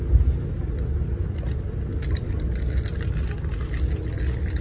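Steady low rumble of trains on the move, heard from inside a passenger car, with a run of rapid clicks and rattles through the middle.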